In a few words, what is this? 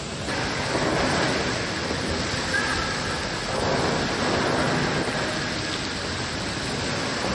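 geyser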